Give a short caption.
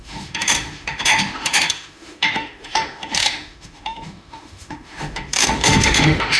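Caliper-bracket bolts being broken loose with a long breaker bar and 19 mm socket.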